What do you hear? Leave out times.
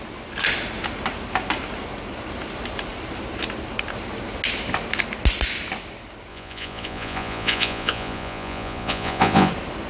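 Old Jeep TJ steering-column clock spring's plastic housing being pried and broken apart with pliers.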